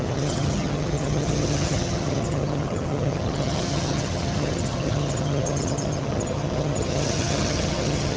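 Steady wash of surf breaking on the distant coral reef, with wind rumbling on the microphone.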